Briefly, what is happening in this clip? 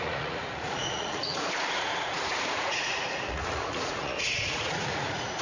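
Squash rally: repeated hard strikes of the ball off rackets and walls, with short high shoe squeaks on the wooden court floor.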